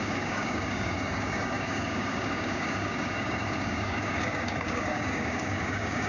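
Hot oil sizzling steadily in a large iron kadai as battered tomato vadas deep-fry, over a steady low rumble.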